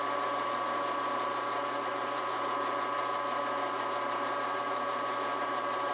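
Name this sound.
metal lathe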